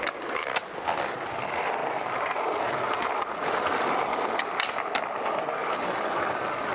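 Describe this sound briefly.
Skateboard wheels rolling steadily over stone and concrete pavement, broken by a handful of sharp clacks from the board popping and landing on tricks.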